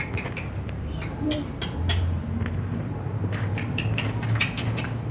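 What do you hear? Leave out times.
Maritacas (small parrots) in a coconut palm giving a rapid, irregular chatter of short, sharp, squeaky calls.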